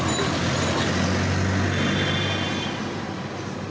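A motor vehicle driving past, its low engine rumble swelling to its loudest about one and a half seconds in, then fading.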